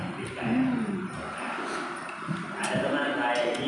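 Indistinct voices at a meal table. About a second in comes a short vocal sound that rises and falls in pitch. Near the end there are a few light clinks of metal spoons on plates.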